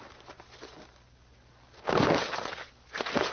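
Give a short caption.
A body falling in snow.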